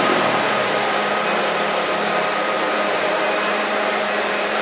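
Steady whirring hiss with a low hum underneath, from a machine or motor running.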